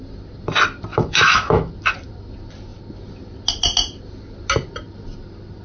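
Metal spoon scraping fried chopped garlic out of a frying pan, with short scrapes and clinks against the pan. There is a cluster of scrapes a second or two in and a group of ringing clinks around three and a half seconds in.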